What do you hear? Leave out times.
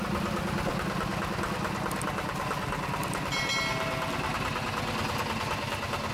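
Yanmar TF85 single-cylinder diesel of a two-wheel hand tractor running steadily while the tractor works through paddy mud, a fast, even chug.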